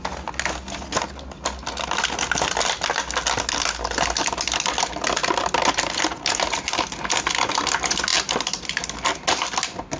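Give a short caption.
Clear plastic packaging crinkling and crackling as an action figure is worked out of its plastic bag and tray.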